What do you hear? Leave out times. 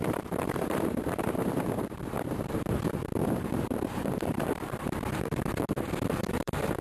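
Loud rumbling road and wind noise inside a minivan cabin at highway speed, with wind buffeting the microphone.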